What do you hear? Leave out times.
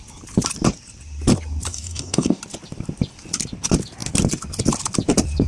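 Irregular clicks and knocks of hands working the corner clips of a plastic cap off an EGR valve and handling the parts.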